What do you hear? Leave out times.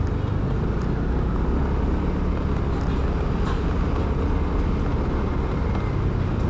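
Steady engine and road rumble of a moving vehicle, heard from on board.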